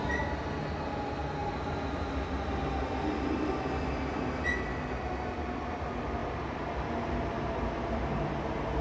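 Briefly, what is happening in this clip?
Electric Cercanías commuter train pulling into an underground station.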